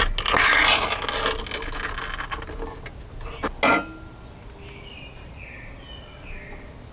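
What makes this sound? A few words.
can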